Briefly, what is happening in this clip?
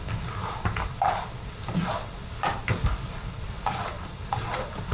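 Hands kneading and punching down soft risen yeast dough on an oiled table: irregular faint pressing and slapping sounds of dough against the surface.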